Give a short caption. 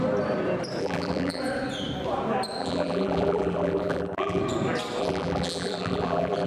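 A vocal track, a rapped voice running without pause, with a basketball bouncing on a gym floor.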